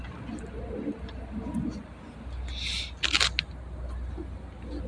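Hands handling a new trunk gas strut at its mounting point: a short rustle, then a quick cluster of sharp clicks about three seconds in, over a low steady hum.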